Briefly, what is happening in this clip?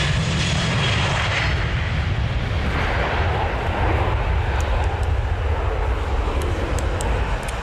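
Jet airliner take-off: a Boeing 737-800's CFM56-7B turbofans running at take-off power as it rolls past, lifts off and climbs away. A loud, deep rumble throughout.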